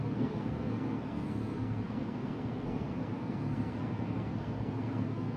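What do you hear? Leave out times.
Air King MR20F box fan with a Westinghouse motor running on a reduced speed setting: a steady rush of air over a low motor hum.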